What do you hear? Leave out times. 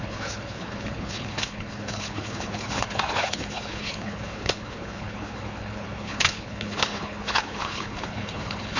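Paper leaflets and cardboard packaging being handled: irregular crackling and rustling, with bursts of sharper crinkles, over a steady low hum.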